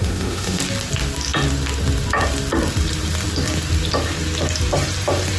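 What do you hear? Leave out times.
Chopped garlic frying in a little hot oil in a nonstick frying pan: a steady sizzle with many small crackling pops, as a wooden spoon stirs it around the pan.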